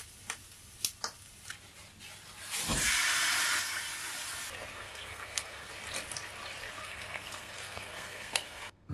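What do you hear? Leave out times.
Home-kitchen cooking sounds.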